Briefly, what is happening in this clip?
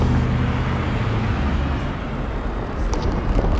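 A car driving past close by.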